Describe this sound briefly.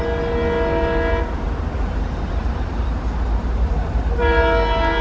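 Multi-tone air horn of an approaching WDP-4D diesel locomotive sounding in repeated blasts.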